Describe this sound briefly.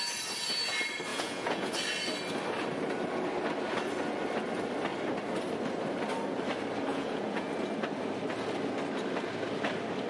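Covered hopper grain cars rolling past, their wheels clicking over the rail joints.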